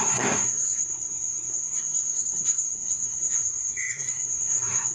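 A cricket chirring in a steady, high, unbroken trill. A brief scuffing noise comes about half a second in.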